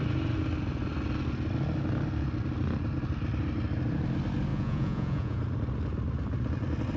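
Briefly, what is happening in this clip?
Dirt bike engine, close to the microphone, revving up and easing off over and over as the bike climbs a steep, rough dirt trail under load.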